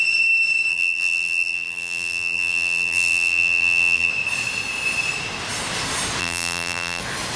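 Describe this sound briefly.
Double-stack container freight train passing, its wheels giving a long, high, steady squeal against the rails as the cars round a sharp curve.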